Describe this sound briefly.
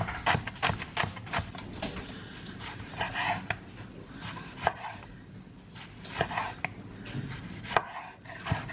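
Chef's knife chopping fresh parsley, red onion and tomato on a wooden cutting board.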